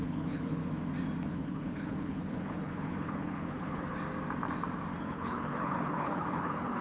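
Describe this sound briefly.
Downtown street traffic: a steady low rumble of vehicles.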